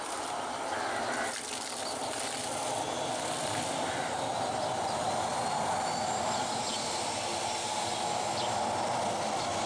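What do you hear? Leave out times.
Jet engines of a Boeing 737 running steadily as the airliner taxis and lines up on the runway.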